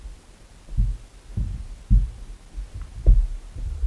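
A series of low, dull thuds, roughly two a second, beginning about a second in.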